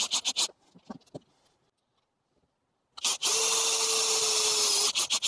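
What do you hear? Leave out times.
Cordless drill driving small stainless steel screws into a cable hatch flange: two runs of steady motor whine.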